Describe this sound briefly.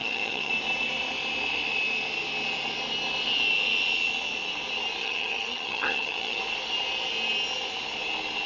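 JinXinDa 325 RC helicopter spooling up.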